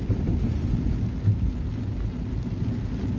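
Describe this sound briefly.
Steady engine and road rumble inside a moving vehicle on a wet road in heavy rain, with tyre spray and rain on the windscreen.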